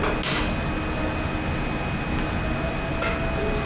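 A rolling pin set down on a hard worktop: one sharp knock about half a second in, just after a lighter touch, and a faint tap near the end, over a faint steady high whine in the room.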